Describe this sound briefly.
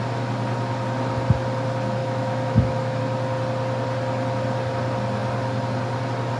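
Lakewood HV-21T and Lasko H20301 high-velocity floor fans running at speed: a steady rush of air with a motor hum and a faint whine.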